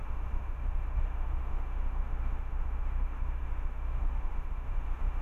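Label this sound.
aircraft engine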